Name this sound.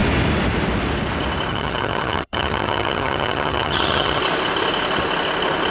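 diesel multiple unit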